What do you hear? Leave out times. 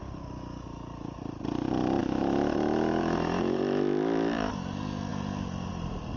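2024 Yamaha YZ250F's four-stroke single-cylinder engine being ridden.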